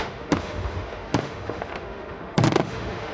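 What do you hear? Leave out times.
Daytime fireworks display.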